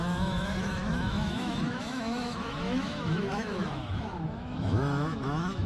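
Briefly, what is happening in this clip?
Several large-scale RC race cars' small two-stroke engines running together on a dirt track, each repeatedly revving up and dropping off as the cars race, jump and brake.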